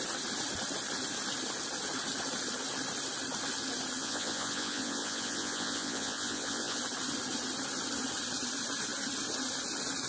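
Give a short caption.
Water running steadily into a plastic chicken waterer as it is filled.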